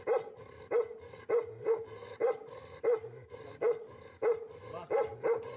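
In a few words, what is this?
dog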